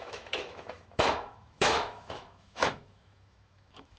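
A chalk line snapped onto the roof deck, with sharp knocks: three loud ones about a second, two seconds and three seconds in, and smaller clicks between them.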